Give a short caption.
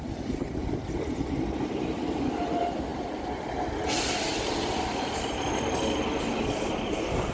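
A Class 153 single-car diesel railcar arriving at a station platform, with its Cummins underfloor diesel engine and its wheels on the rails growing steadily louder as it approaches and draws alongside.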